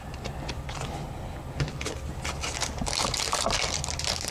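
Foil Pokémon booster pack wrapper crinkling as it is handled, starting about three seconds in and growing louder. Before that, only a few faint clicks of cards being handled.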